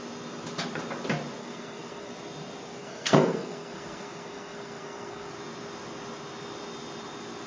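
Stainless-steel lid of a Master Forge gas grill being lifted open: a few light knocks about half a second in, then one short, loud metallic clunk about three seconds in, over a faint steady hum.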